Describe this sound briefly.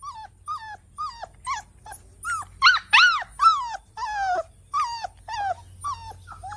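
Husky puppies whining and crying in fast runs of short, high cries that fall in pitch.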